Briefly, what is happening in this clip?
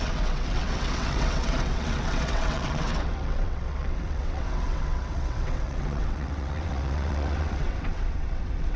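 Bobcat 463 skid steer's diesel engine running steadily while the machine drives and plows snow.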